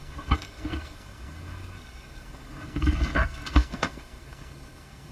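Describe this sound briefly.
Lifted Jeep Liberty crawling over loose rock.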